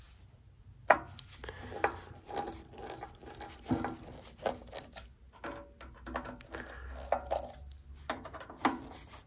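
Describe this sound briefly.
Hands handling and fitting parts of a tube amplifier kit: scattered light clicks, taps and rustles.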